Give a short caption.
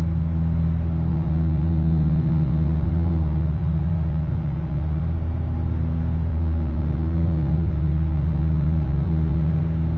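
Loud, steady low rumble with a deep droning hum that wavers slightly.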